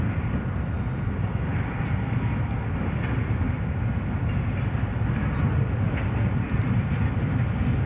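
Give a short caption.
Santa Fe freight train with diesel locomotives passing, a steady low rumble.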